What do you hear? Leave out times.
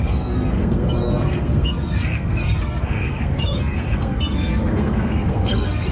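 A flock of gulls calling, many short calls one after another, over a steady low rumble.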